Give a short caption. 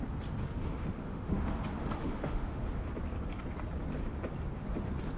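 Stealth Bomber electric enduro bike rolling over a dirt trail littered with leaves and twigs: tyre noise and bike rattles, with frequent small clicks and ticks over a steady low rumble.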